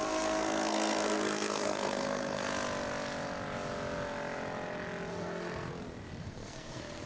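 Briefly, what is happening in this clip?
Laser 180 four-stroke glow engine of a large-scale model Tiger Moth biplane running in flight, with its propeller.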